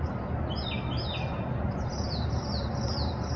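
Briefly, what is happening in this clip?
Songbirds chirping in quick runs of short high notes, several different patterns in turn, over a steady low rumble.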